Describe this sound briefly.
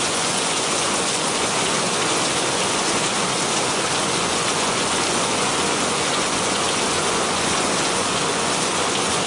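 Steady hiss of heavy rain with faint scattered ticks of drops, heard from inside a truck cab driving on a wet highway.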